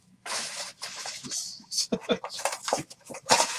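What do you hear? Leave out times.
Foil trading-card pack wrappers crinkling and tearing as packs are opened and the cards handled, in a run of short rustling bursts.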